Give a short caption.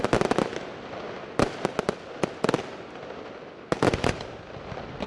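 Aerial fireworks display: a rapid, irregular string of shell bursts and sharp bangs with crackling between them.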